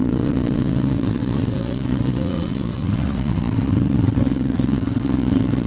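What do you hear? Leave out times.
Side-by-side off-road vehicle engine running under changing throttle on a rough dirt trail, its pitch rising and falling.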